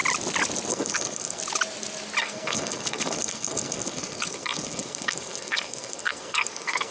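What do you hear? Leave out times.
Footsteps on a dirt woodland trail, with leaves and brush rustling against the walker.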